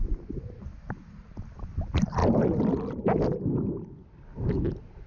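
Muffled water sound picked up by a camera under the surface of a pond: a low rumble with bursts of bubbling and gurgling, loudest between about one and a half and three and a half seconds in and again briefly twice near the end.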